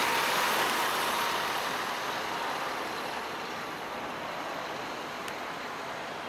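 EMD GT38ACL diesel-electric locomotive passing. Its noise is loudest at the start and fades steadily as it moves away.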